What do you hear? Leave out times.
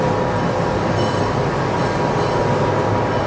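Steady machine-hall noise inside a heavy-engineering factory.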